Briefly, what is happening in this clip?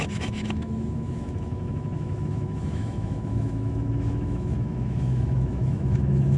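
Iveco Daily minibus heard from inside the passenger cabin while driving: steady engine and road rumble.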